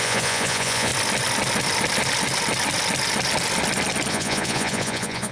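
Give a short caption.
Eachine ET1 model hit-and-miss gas engine running fast with a rapid, steady mechanical clatter.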